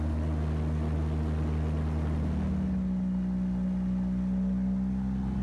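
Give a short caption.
Boat engine running loud and steady, its pitch changing in steps a few times.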